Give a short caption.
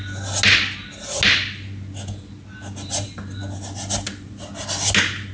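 Kitchen knife shaving the skin off a papaya, a run of irregular short scraping strokes, a few of them sharp and loud, over a faint steady low hum.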